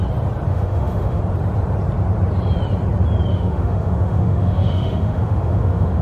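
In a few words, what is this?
birds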